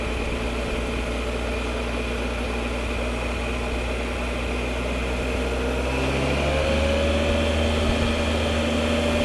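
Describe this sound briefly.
Triumph Explorer motorcycle's three-cylinder engine running steadily under way.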